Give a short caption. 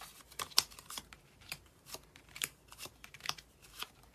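Tarot and oracle cards being drawn from a deck and laid out one by one on a cloth-covered table.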